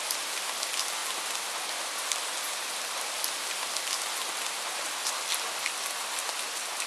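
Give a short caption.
Light rain falling steadily: an even high hiss with many scattered sharp drop ticks.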